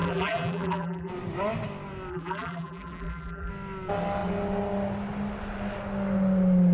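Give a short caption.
Sports car engines on a race circuit.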